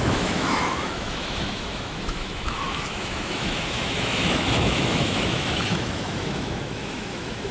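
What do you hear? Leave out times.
Sea waves breaking and washing over shoreline rocks, with wind buffeting the microphone.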